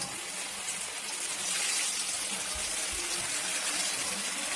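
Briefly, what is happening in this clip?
Chicken momos deep-frying in hot oil.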